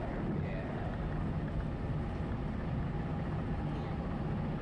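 Steady running rumble of a passenger train in motion, heard from inside the coach.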